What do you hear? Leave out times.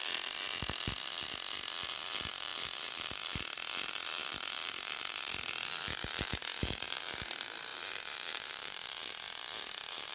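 MIG welding arc from a Merkle MobiMIG 180K running its ColdMIG short-circuit process on thin plate.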